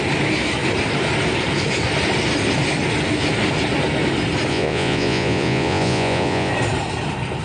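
Indian Railways freight train of covered wagons rolling past close by: a steady rumble and clatter of wheels on the rails with a high-pitched wheel squeal over it. It begins to fade near the end as the brake van at the tail goes by.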